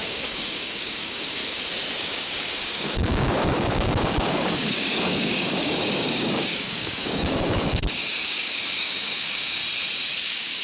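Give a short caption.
Zip line trolley pulleys running fast along the cable: a loud, steady high-pitched hiss.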